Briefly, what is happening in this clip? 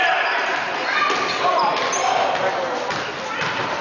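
Basketball being dribbled on a hardwood gym floor during a youth game, with spectators' and players' voices echoing in the large gym.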